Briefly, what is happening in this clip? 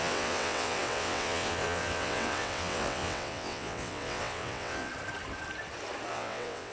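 Choppy lake water splashing steadily against large rocks and a concrete wall.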